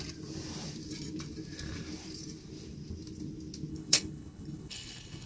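Wood fire crackling in a small metal stove as split sticks are pushed into the firebox, with scattered clicks and knocks of wood and one sharp pop about three and a half seconds in.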